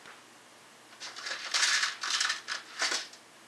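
Rummaging through small parts while searching for one more screw: a handful of short rustling, rattling bursts in the second half, after a quiet start.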